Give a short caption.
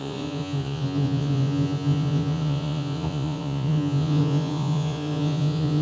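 A large electric mixer running steadily as it blends a big pot of brown bean soup smooth, a steady motor hum whose pitch dips slightly now and then.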